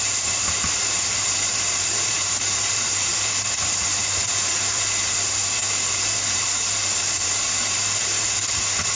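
Steady, unchanging hiss with a low hum beneath it, and a couple of faint ticks; no clear event stands out.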